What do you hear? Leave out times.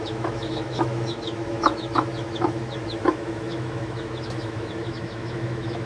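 Mother hen clucking to her chicks while the chicks peep in clusters of short, high cheeps, over a steady low hum.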